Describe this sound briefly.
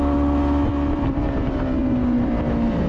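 Sport motorcycle engines running hard at road speed, their pitch rising and falling several times as the riders roll the throttle on and off through the bends.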